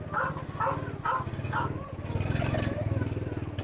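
Small single-cylinder engine of an old Cub-style step-through motorcycle running at low revs. Over it, a dog barks four times, about half a second apart, in the first two seconds.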